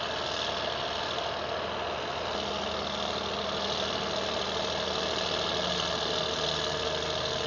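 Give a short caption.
Schlüter Profi Trac 3500 TVL tractor's 11.5-litre MAN diesel engine working under load, pulling a five-furrow plough through the soil.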